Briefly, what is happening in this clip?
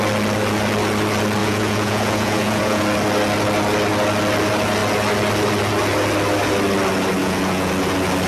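Airboat's engine and air propeller running at speed, a loud steady drone.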